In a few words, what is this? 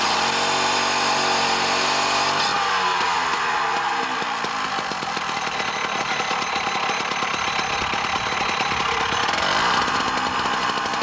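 disc cutter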